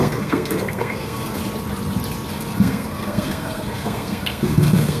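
Kitchen faucet running into a sink as mangoes are washed by hand under the stream, a steady rush of water with a few soft knocks.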